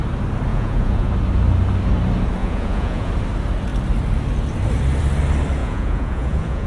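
City street traffic: cars driving through an intersection, a steady wash of engine and tyre noise that swells twice as vehicles pass close by.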